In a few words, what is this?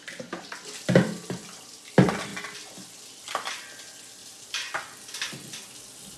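kitchen sink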